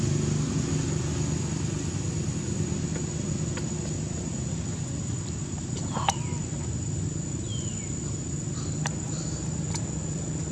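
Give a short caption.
A steady high insect drone over a low, steady engine-like rumble, with a few faint clicks.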